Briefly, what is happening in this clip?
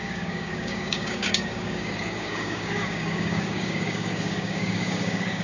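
A steady low hum, with a few faint small clicks as the phone's parts are handled.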